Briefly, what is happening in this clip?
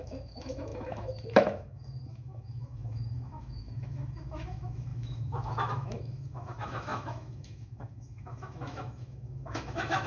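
Chickens, roosters and hens, clucking and calling in bouts while they feed. A few sharp knocks come from beaks striking the metal feed pot.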